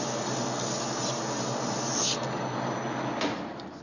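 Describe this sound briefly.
A 400-grit abrasive strip rubbing on a Suzuki RM125 crankshaft half as it spins in a metal lathe, polishing the metal, over a steady hum from the lathe motor.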